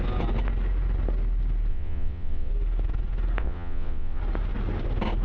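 Steady low engine and road rumble heard from inside a moving vehicle's cab as it drives over a potholed, muddy road, with a couple of sharp knocks from the cab.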